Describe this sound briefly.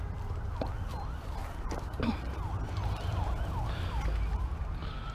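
A faint siren in the distance.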